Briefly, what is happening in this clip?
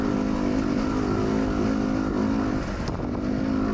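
Dirt bike engine running under load.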